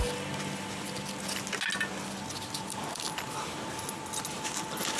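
A few light metallic clinks and taps of small pieces being set into an open tin fire kit that doubles as a charring tin, the clearest about two seconds in and another a second later.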